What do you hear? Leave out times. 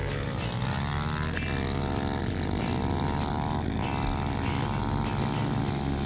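Motorcycle engines accelerating along a dirt track, the pitch climbing and dropping back several times as the bikes shift up through the gears.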